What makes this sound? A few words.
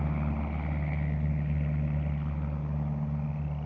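airplane engine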